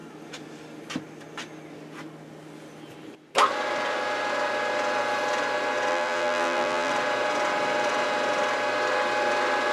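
Milling machine spindle motor switched on with a sharp click about three and a half seconds in, then running steadily with a whine of several steady tones.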